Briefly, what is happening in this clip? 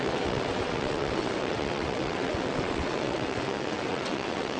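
Steady outdoor rushing noise of wind and sea surf, even and unbroken, with a few faint ticks.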